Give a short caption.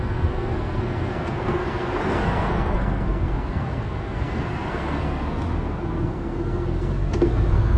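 Street traffic heard from a moving bicycle: car engines and tyres under a steady low rumble.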